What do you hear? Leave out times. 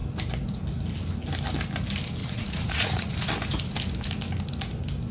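Foil booster-pack wrapper crinkling and crackling in the hands as it is torn open and the cards are pulled out.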